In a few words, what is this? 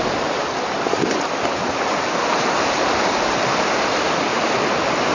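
ocean waves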